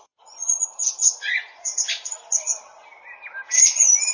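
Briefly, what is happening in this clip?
Small birds chirping and twittering in rapid runs of short, high calls, with brief gaps between the runs.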